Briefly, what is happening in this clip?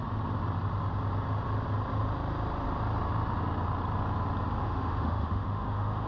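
ATV engine running steadily while riding along a gravel road, heard through a helmet-mounted GoPro with wind rushing over the microphone.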